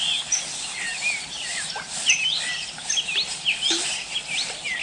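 Several small birds chirping and singing, many short high notes overlapping, some rising and some falling.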